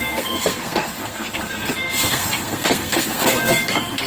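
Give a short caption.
Metal ladle clanking and scraping against a wok in quick, irregular strikes, some ringing briefly, as yellow noodles and vegetables are stir-fried, over a steady hiss of frying and the burner.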